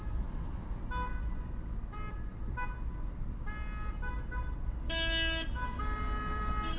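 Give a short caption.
Steady road and traffic rumble from driving through city streets, with car horns honking in short repeated beeps.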